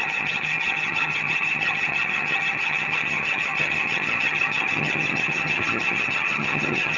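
Hand hacksaw sawing through a metal workpiece clamped in a bench vice, working down into a starting slot nicked beforehand. Fast continuous strokes with a steady, high-pitched ring from the blade.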